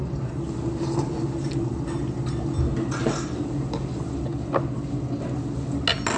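Metal spoon clinking and scraping against a heavy black pot of hot soup while eating, with a few short sharp clinks of metal utensils on dishes, the sharpest near the end. A steady low hum underneath.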